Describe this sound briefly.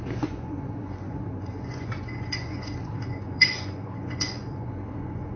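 Glassware and a metal serving spoon clinking against a cut-glass serving bowl as a small glass bowl of nuts and dried fruit is tipped over it: a handful of short, sharp clinks.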